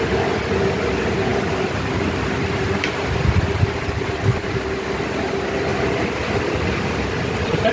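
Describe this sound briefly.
Steady mechanical hum of room background noise.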